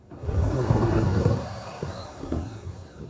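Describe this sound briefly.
Electric drill boring a bolt hole into a wall, run in three bursts.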